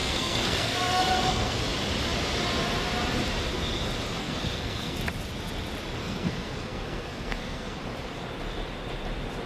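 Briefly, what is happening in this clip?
0 Series Shinkansen train pulling out along the platform and running past, a steady rumble of wheels on rail with a low hum and a faint high whine.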